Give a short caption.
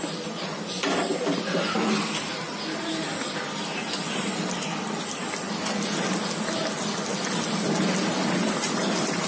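Kofta curry gravy boiling in a shallow pan.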